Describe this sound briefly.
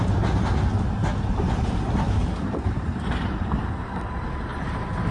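Ganz KCSV-7 articulated tram running on its rails: a steady low rumble of wheels on track with scattered clicks and rattles.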